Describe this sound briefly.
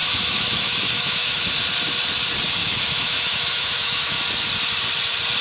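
Angle grinder running at full speed, its disc grinding along the steel edge of a lawn mower blade with a steady whine over a harsh grinding hiss.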